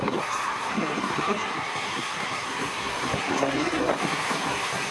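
Steady rushing ride noise heard from a moving bicycle: wind on the microphone mixed with tyre rumble and traffic on the road alongside.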